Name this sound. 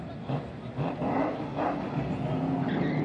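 car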